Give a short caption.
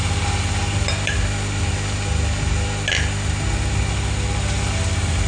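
Boneless chicken pieces sizzling in oil in a cast iron pan over a steady low hum. A few sharp clicks come through.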